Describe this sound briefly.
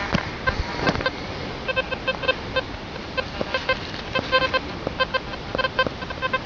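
XP ORX metal detector giving short, faint beeping signal tones over and over at irregular intervals.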